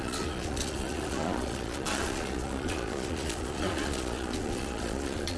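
Busy restaurant noise: a steady low rumble with a few short clinks of plates and serving utensils at the buffet counter, two of them close together near the end.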